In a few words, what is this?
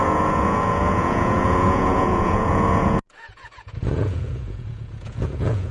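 car engine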